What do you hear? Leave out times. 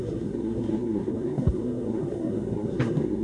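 Kittens playing on a hardwood floor: scattered light taps and a few sharper knocks from paws and pounces, over a steady low hum.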